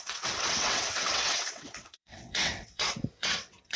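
A blade scraping on board or wall for about two seconds. After a short pause, sharp knocks start about halfway through and repeat about twice a second.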